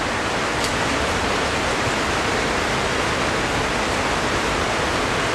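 A steady, even hiss of noise with no distinct events.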